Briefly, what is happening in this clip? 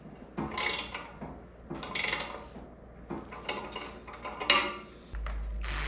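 Electric drill drilling a hole in a motorcycle frame for the side-stand mount.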